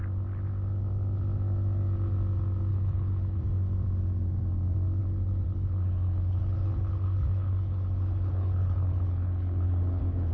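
Motorcycle engine running at a steady speed while riding, a constant low hum that does not change.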